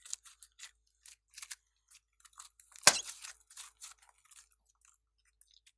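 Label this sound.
silicone mold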